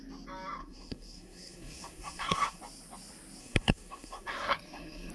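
Chickens clucking: three short calls about two seconds apart over a steady high-pitched buzz. Two sharp clicks come just after three and a half seconds in.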